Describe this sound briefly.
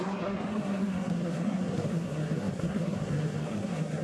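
Ferrari FXX-K's V12 engine revving, its pitch climbing and falling repeatedly as it drives on the track.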